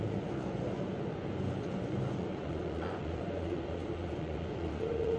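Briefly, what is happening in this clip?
Steady running noise inside a Higer KLQ6930G city bus under way.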